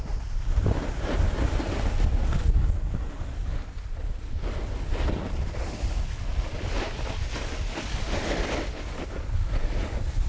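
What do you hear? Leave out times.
Wind buffeting the microphone while riding fast downhill, with the hiss and scrape of a snowboard sliding over packed snow, swelling and easing with the turns.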